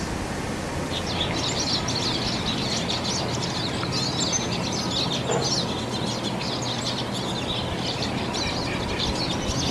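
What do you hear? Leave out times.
Small songbirds chirping, many short high calls close together, over a steady low background rumble.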